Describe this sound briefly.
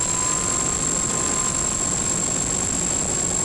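Twinstar 2's twin electric motors and propellers whining in cruise, heard from on board the plane under a loud rush of wind and hiss. The two motors' whines sit close together, drifting up and down and crossing, with a steady high whistle above them.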